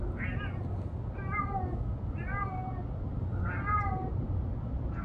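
A domestic cat meowing five times, with short meows about a second apart.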